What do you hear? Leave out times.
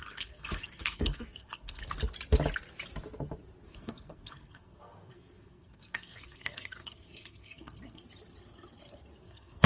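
Kitchen tap running into a bowl of raw chicken pieces in a stainless steel sink, with irregular wet splashing as hands rub and turn the chicken.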